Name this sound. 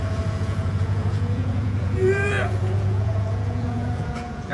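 tyre changer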